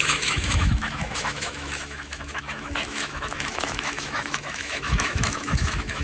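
Beagles panting and sniffing, faint, with small scattered clicks.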